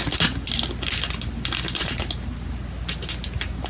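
Crinkling and tearing of packaging as a children's activity play pack is opened by hand: irregular sharp crackles, busiest in the first couple of seconds and then sparser.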